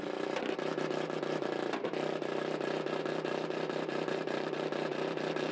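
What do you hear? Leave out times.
Pro Nitrous drag-racing motorcycles idling at the starting line.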